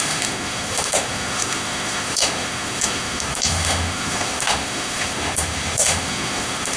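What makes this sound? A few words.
slime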